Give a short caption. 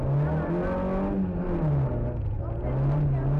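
Škoda 105 rally car's rear-mounted four-cylinder engine heard from inside the cabin, revving hard through the gears on a slalom run.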